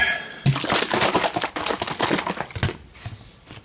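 Rustling, crinkly handling noise, starting just under a second in and lasting about two seconds, as a plastic squeeze bottle is handled.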